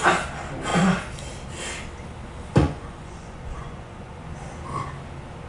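Short strained grunts and breaths from people grappling, then a single sharp thump a little under three seconds in, after which only faint low rustling is left.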